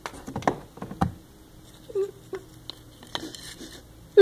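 Light clicks and knocks of plastic toy pony figures being handled and set down on a wooden surface. A loud, high-pitched, wavering voice breaks in near the end.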